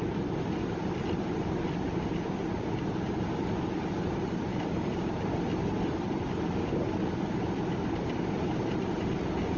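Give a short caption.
Steady drone of a car's engine, tyres and wind at highway cruising speed, heard from inside the cabin.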